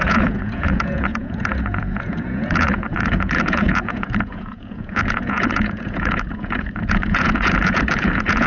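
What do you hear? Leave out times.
Mountain bike rolling over a bumpy grass track: the bike and its camera mount rattle and knock continuously over the rough ground.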